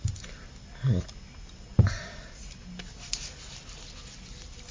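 Three short low sounds falling in pitch in the first two seconds, then crackly rustling as hands rub together and work through hair.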